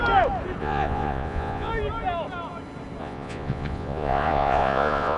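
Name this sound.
shouting voices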